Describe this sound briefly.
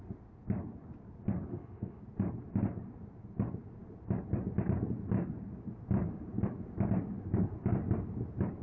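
Aerial fireworks going off in a long run of sharp bangs, each with a short trailing rumble.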